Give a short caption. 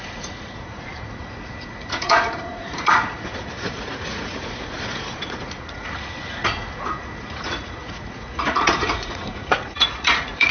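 Kitchen crockery and a spoon clinking against a clay pot and glass bowl.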